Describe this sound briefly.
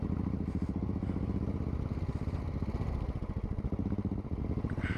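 Royal Enfield Classic single-cylinder motorcycle engine running steadily under way, its exhaust beating in an even, rapid pulse.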